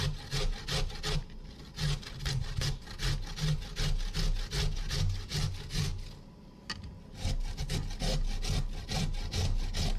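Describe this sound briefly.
Fresh ginger root grated on a stainless steel box grater standing on a wooden cutting board: quick, rhythmic rasping strokes, broken by a few short pauses.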